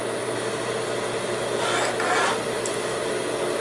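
A pen drawing a short mark on brown pattern paper along a plastic ruler: one faint scratch about two seconds in, over steady room hiss.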